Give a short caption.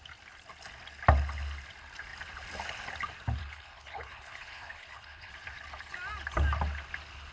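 Waves slapping against the hull of a small boat crossing choppy, wind-driven water.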